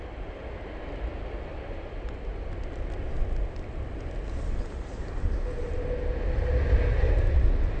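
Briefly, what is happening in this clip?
Airbus A330-300 jet engines, growing steadily louder as the airliner approaches to land.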